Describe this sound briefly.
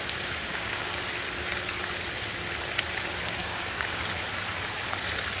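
Rain falling steadily and faintly, an even patter with scattered sharper drop ticks.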